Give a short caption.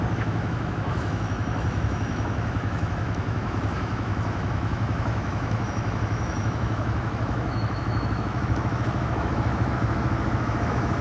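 A vehicle engine idling steadily: a low, even hum.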